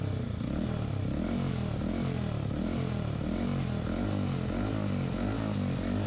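Yamaha MT-15's 155 cc single-cylinder engine through an aftermarket under-belly exhaust, revved in quick repeated throttle blips, about ten rises and falls. The exhaust note is deep and warm.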